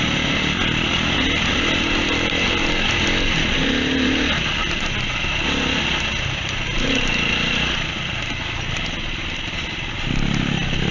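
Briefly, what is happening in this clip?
KTM enduro dirt bike's engine running on and off the throttle, its pitch rising and falling as the bike rides a muddy woodland trail.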